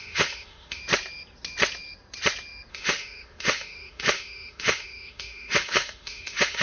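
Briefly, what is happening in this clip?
Lancer Tactical LT-02 M4 CQBR electric airsoft rifle, run on an 11.1 V battery, firing single shots.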